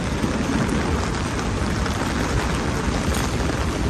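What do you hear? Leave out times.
Steady rain hissing on wet pavement and street.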